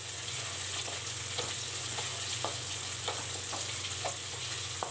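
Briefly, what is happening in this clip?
Shallots and garlic sizzling in hot sesame oil in a kadai as they sauté.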